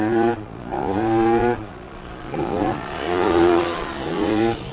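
Yamaha Aerox 70cc two-stroke scooter engine revving in about five throttle bursts, each rising in pitch. A second motorbike is heard running close alongside around three to four seconds in.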